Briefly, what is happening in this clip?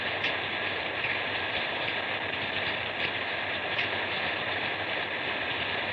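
Steady light rain falling on paving, a continuous hiss with a few sharper drop ticks.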